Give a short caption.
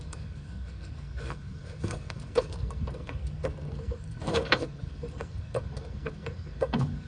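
Compact tractor engine running steadily at an even speed.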